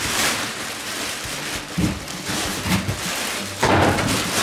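Clear plastic bag crinkling and rustling as it is pulled off a large 18-inch subwoofer, in uneven swells, with one sharp, louder burst about four seconds in.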